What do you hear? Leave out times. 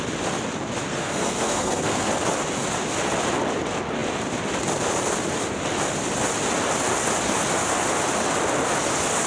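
Steady rushing hiss of skis running over groomed piste snow, mixed with wind buffeting the camera microphone.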